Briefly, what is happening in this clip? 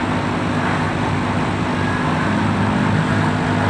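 A steady low machine hum over a soft hiss, unchanging in level.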